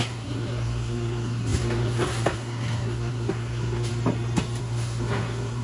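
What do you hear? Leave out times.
Steady hum of industrial machinery on a plant floor, with scattered sharp clicks and knocks.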